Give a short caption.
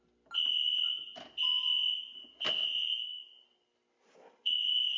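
Fire alarm notification appliances sounding in the code-3 temporal pattern.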